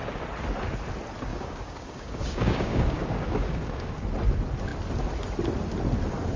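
Thunderstorm: thunder rumbling over steady rain, with a louder peal about two seconds in.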